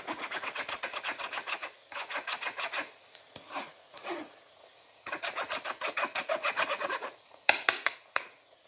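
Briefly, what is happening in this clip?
A wooden spatula scrapes beaten egg through a fine metal mesh sieve in quick, rasping strokes of wood on wire mesh, in three bursts.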